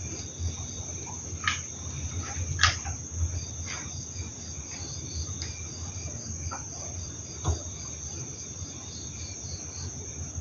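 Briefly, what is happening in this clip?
Crickets and other night insects chirping steadily.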